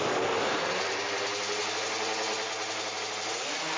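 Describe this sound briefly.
1996 Yamaha YZ125 two-stroke dirt bike engine being kicked over several times.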